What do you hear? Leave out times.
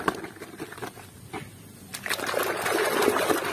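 Water sloshing and splashing in a basin as a hand scrubs a mud-coated plastic toy through soapy water. It comes in two bouts.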